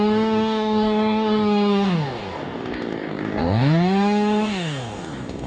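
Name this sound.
chainsaw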